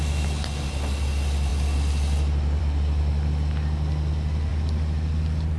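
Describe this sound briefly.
A steady low mechanical drone, like a motor running at a constant speed.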